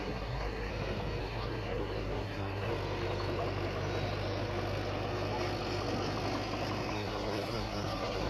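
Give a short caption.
Diesel engine of heavy earthmoving equipment running steadily.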